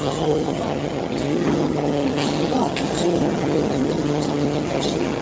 A quiet evening in the Chartres cathedral. Guided tour of Japanese tourists, speaking smoothly, and other tourists looking to the stained glass.
Chartres, France, 31 December, 17:30